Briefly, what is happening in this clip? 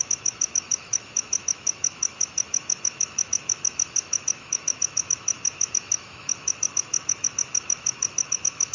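Black cricket calling at 20 °C: a rapid, even train of high-pitched chirps, broken by a few short pauses.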